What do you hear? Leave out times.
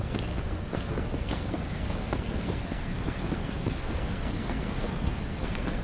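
Footsteps on a paved path at a steady walking pace, faint and even.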